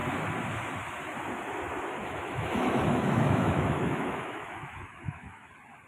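Sea surf breaking and washing up a sandy beach, with wind buffeting the microphone. The wash swells about two and a half seconds in, then dies away near the end.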